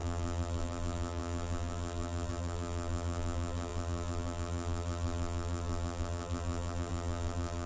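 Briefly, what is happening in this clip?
Class 43 HST power car's MTU 16V4000 diesel engine running steadily at standstill.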